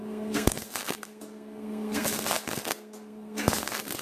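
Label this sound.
welder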